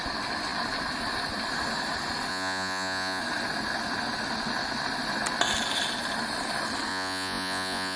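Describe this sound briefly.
Accucraft Ruby live-steam model locomotive under steam, hissing steadily.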